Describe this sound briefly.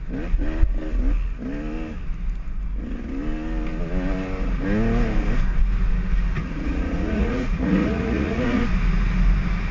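Dirt bike engine revving up and falling back over and over as it is ridden hard along a bumpy trail.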